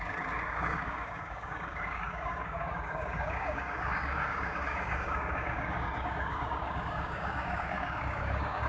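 Massey Ferguson 375 tractor's four-cylinder diesel engine running under load as it pulls a heavily loaded sugarcane trolley, slowly getting louder.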